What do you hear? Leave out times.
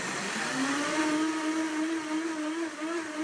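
Blendtec blender running on its soup cycle, really loud, blending vegetables and water into soup.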